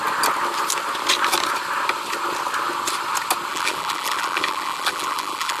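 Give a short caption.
Cordless power tool running bumper bolts in, in a string of short bursts, the first winding up in pitch.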